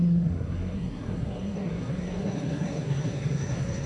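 A steady low engine hum, loudest in the first half-second, with a faint high whine slowly rising in pitch.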